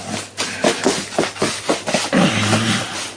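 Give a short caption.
Hands kneading and squeezing coarsely ground pork sausage meat in a plastic tub, working the salt and pepper through it: a string of short, irregular wet squelches and slaps.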